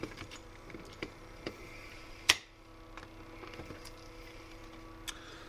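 Small clicks and ticks of a screwdriver and tiny screws as the screws are taken out of a plastic cassette tape shell, with one sharper click about two and a half seconds in.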